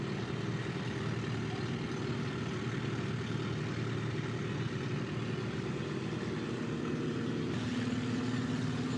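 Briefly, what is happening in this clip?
1916 Waterloo Boy Model R tractor's two-cylinder kerosene engine idling steadily.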